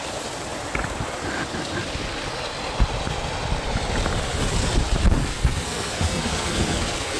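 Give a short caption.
Steady rush of a mountain stream's flowing water.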